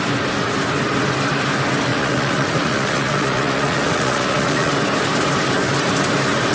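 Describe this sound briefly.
Soap-making production machinery running: a steady motor hum with several held tones under a constant mechanical noise.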